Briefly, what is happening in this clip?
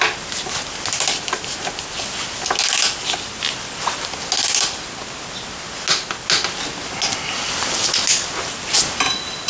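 Hand tools on the motorcycle's front axle pinch bolts during tightening: scattered metallic clicks and a few short rasping bursts.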